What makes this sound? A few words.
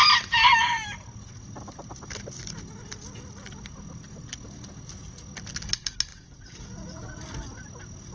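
rooster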